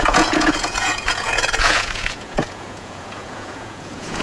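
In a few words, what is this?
clatter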